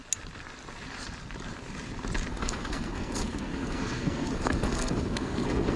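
Mountain bike rolling fast down a dry dirt trail: tyre noise on dirt and gravel with light clicks and rattles from the bike, and wind on the microphone, getting louder as speed builds. A sharp knock right at the start, and a hiss rising near the end.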